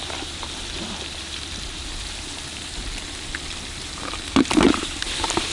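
King crab pieces frying in oil and masala in a large pot, a steady sizzle. A brief clatter of the metal spatula against the pot about three-quarters of the way through.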